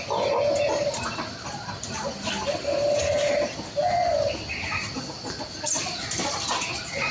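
A hen making low, drawn-out clucking calls, several in a row about a second apart, with a few brief high chirps of small birds.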